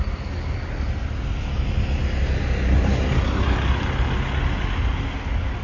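Road traffic: a vehicle's engine and tyre noise on tarmac swelling about three seconds in and then easing, over a steady low rumble.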